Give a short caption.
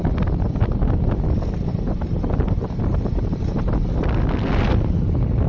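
Loud wind buffeting a phone microphone on a moving motorbike: a steady rushing rumble that flutters constantly.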